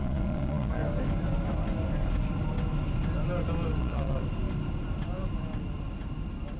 Bur Dubai - Dubai - United Arab Emirates - Dubai Metro - Heading Khalid Bin Al Waleed Station
Interior recording inside the metro cabin, from the Karama Station to one near Burjuman Center.